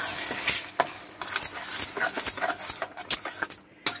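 Steel ladle stirring a thick curry in a stainless steel kadai, clinking and scraping against the pan in quick, irregular taps.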